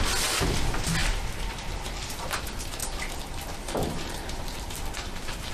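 A few light knocks and rustles in the first second, then faint background noise with occasional soft taps.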